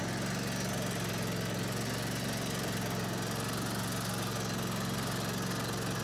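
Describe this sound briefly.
Craftsman GT3000 riding mower's 23 hp Kohler engine running steadily after a no-start fix.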